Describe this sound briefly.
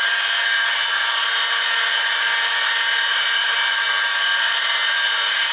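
Electric motor of an oil friction-test rig running steadily while a steel sample, loaded by a 1 kg weight on a lever, rubs metal on metal against the oiled rotating part. It makes a constant whine of many steady tones over a grinding hiss.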